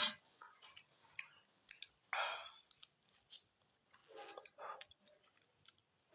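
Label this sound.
spoon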